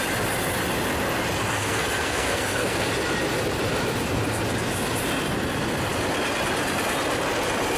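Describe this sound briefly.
Double-stack intermodal freight cars of a fast CSX train rolling past: a steady, loud noise of steel wheels running on rail, with clicks over the rail joints and a faint wavering squeal from the wheels.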